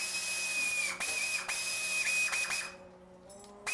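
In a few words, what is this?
power tool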